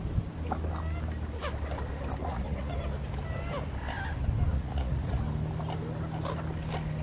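Birds calling in many short chirps over a steady low hum.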